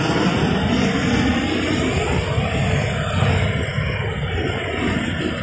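Gas-fired roofing torch burning with a steady rush of flame, heating the bitumen of an APP waterproofing membrane roll as it is torched down.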